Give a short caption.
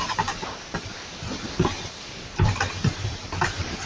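Scattered clicks and taps of hands handling and prying at a finned metal mini-PC case, trying to lift a cover that is stuck tight.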